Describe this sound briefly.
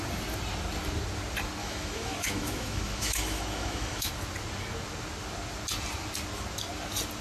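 Eating and tableware sounds: scattered sharp clicks and clinks of a spoon and ice against dishes.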